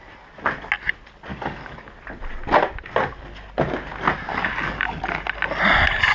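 Irregular knocks, clicks and scrapes with rustling, the sound of someone moving about and rummaging through things while searching, busier near the end.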